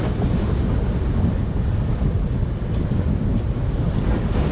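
Steady wind rumble on the microphone over surf washing against the jetty rocks.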